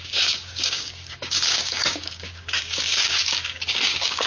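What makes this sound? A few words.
axe chopping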